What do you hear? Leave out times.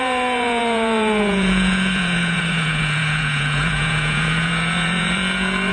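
Onboard sound of a racing sport motorcycle's engine with wind rush: the engine holds a steady note at low speed.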